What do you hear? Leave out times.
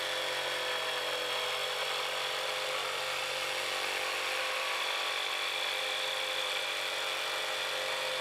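DeWalt jigsaw running steadily, its blade cutting through a wooden plank.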